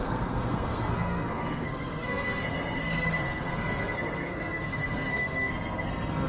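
Brass temple bell rung continuously for about five seconds, a steady cluster of high ringing tones that starts suddenly and stops short, over the low murmur of the temple hall.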